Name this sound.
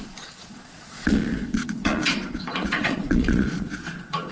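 hand tool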